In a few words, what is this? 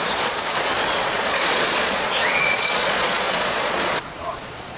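birds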